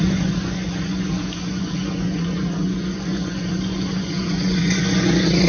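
A steady low hum with an even hiss over it, getting somewhat louder about five seconds in.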